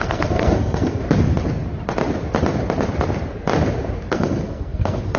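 Fireworks display: aerial shells bursting overhead in a quick, irregular string of sharp bangs and crackles, several a second, in clusters.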